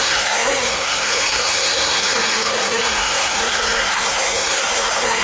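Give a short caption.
Electric polishing machine running steadily, buffing beeswax on a faux-marble wall finish; its motor whine wavers slightly in pitch over a continuous hiss.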